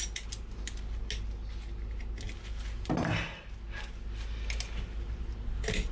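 Small clicks and scrapes of gloved hands working at the old inner CV boot on a car driveshaft on a wooden bench, with a louder knock about two and a half seconds in and two more near the end.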